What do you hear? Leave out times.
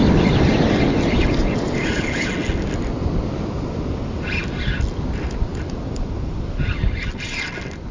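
Wind on the microphone and surf, with several spells of a spinning reel being cranked as line is wound in, a fast fine whirring rattle.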